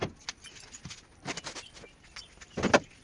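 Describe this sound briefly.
Scattered clinks and knocks of metal kitchenware being handled.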